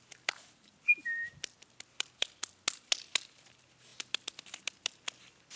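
Crunching on crusted snow and frozen ground, in sharp, irregular clicks several times a second. A brief high two-note squeak comes about half a second in, and a louder rustling burst near the end.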